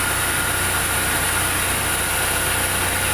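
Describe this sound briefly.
Large sawmill band saw and its motor running steadily.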